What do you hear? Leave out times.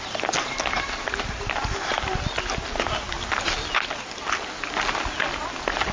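Footsteps of a person walking on a paved path.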